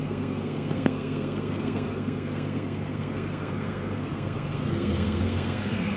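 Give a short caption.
Heavy diesel engine running steadily at idle.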